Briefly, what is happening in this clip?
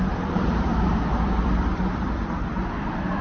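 Road traffic on a city street.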